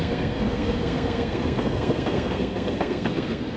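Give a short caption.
Freight train's covered hopper cars rolling past close by: a steady rumble and clatter of steel wheels on the rails, with a thin, steady high ringing tone over it.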